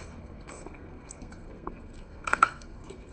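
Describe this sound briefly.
Close-up eating sounds of a person eating rice and boiled chicken by hand: chewing and wet mouth smacks, with scattered sharp clicks.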